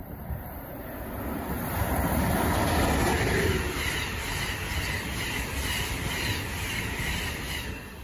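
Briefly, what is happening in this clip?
Amtrak train hauled by an ACS-64 electric locomotive passing at speed.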